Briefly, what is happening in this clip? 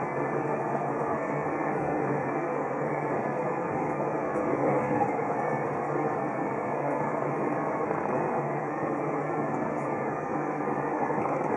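Steady running noise of the Super Kamui limited express, an electric train at speed, heard inside the passenger car.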